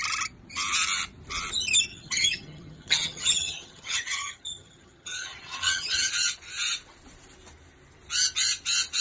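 Parrots screeching: harsh, rasping calls in short bursts, ending in a quick run of about five short screeches.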